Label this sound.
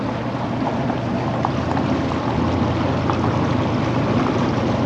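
ambient noise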